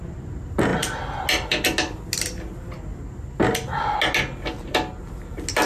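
A torque wrench ratcheting and clicking as the handlebar clamp bolts are tightened to a setting of 18. It gives a series of sharp metallic clicks at uneven intervals.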